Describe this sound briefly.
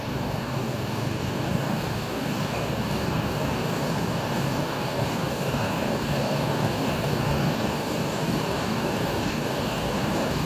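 Steady rush of water pouring through a dam outlet into the river.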